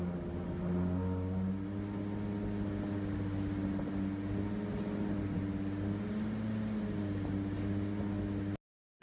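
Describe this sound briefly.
A turbocharged Nissan 350Z V6, a freshly installed replacement engine, fast-idles steadily at about 2,000 rpm just after starting.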